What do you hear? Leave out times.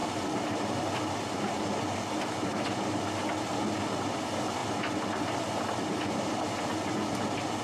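Hoover VisionHD condenser tumble dryer running on its bone dry cycle: the drum turns with a steady hum and rumble, and faint scattered clicks sound as the load tumbles.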